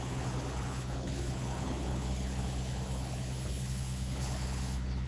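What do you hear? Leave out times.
Carpet-cleaning extraction machine running steadily: a constant low machine hum under the rushing hiss of suction as the extraction wand is drawn over the wet carpet, with a few brief clicks.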